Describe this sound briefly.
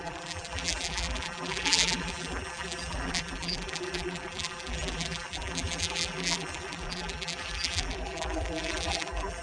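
Freight train of covered grain hopper cars rolling past close by: a steady low rumble of wheels on rail, with scattered clicks from the wheels.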